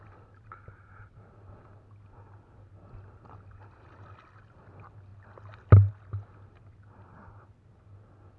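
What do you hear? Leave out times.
Water sloshing and splashing in repeated surges as a trammel net with its floats is paid out by hand into a river current, over a low steady hum.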